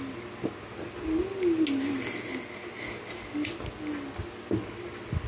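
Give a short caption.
Snap-off utility knife slitting packing tape on a cardboard box, with scattered sharp clicks and taps from the blade and from handling the box.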